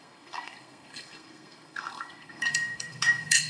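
Liquor poured from a glass decanter into a rocks glass, faint at first. From about one and a half seconds in, a long metal bar spoon stirs in the glass, clinking against it again and again, and the glass rings.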